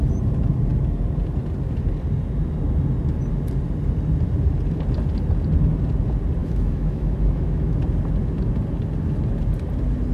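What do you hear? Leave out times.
Car driving along a paved road, heard from inside the cabin: a steady low rumble of engine and tyres, with a faint engine hum that shifts a little in pitch.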